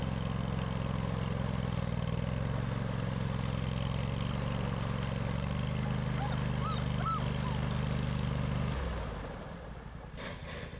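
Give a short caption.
Argo 6x6 amphibious vehicle's engine running as the tracked machine tries to push across a fast-flowing stream, its revs stepping up and down.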